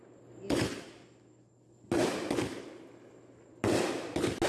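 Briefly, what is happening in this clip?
Aerial fireworks bursting overhead.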